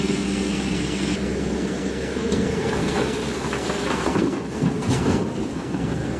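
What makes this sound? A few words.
excavator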